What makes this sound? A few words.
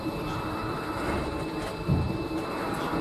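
machine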